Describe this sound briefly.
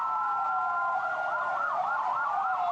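Several emergency-vehicle sirens sounding at once: slow wails rising and falling out of step with each other, over a fast yelp.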